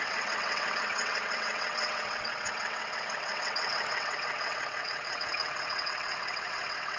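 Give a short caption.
Caterpillar 3116 six-cylinder diesel of an M1079 LMTV truck idling with a steady clatter and a high whine, growing fainter.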